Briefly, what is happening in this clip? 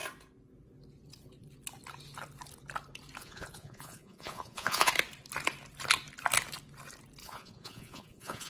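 Pit bull biting and chewing a raw chicken quarter held out by hand: irregular wet bites and bone crunches.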